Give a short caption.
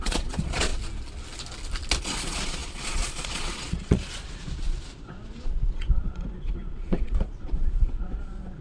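Cellophane shrink-wrap being torn and crinkled off a trading-card box and its packs, in three stretches of crackling, with scattered taps and knocks of cardboard being handled.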